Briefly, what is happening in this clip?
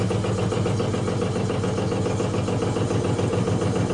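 A toilet refilling after a flush with a loud, steady hum. It is an abnormal noise from the plumbing.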